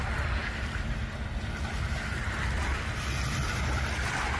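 Wind rumbling and buffeting on the microphone over the wash of small waves on open bay water, the hiss of the water swelling slightly in the second half.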